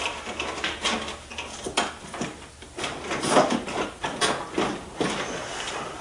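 Steel chain clinking and a heavy NiMH battery pack knocking and scraping in its compartment as it is heaved on to break it loose from where it is stuck. The sound is a run of irregular, quiet clunks and scrapes.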